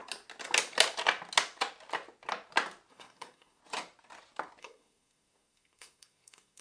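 Plastic and foil gift packaging crinkling and crackling as it is handled and pulled open by hand: a dense run of sharp crackles for about five seconds, then a few faint clicks near the end.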